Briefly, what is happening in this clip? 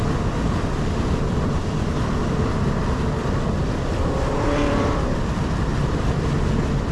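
Car engine drone and road noise from a car driving at a steady pace. The level stays constant, with faint engine tones drifting slightly.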